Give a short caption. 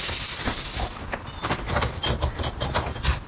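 Compressed air from a shop air hose hissing as it is blown into gum rubber tubing to float the rubber onto an AMF bowling pinsetter ball lift rod. It comes in three long bursts.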